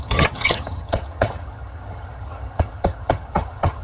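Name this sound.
drawknife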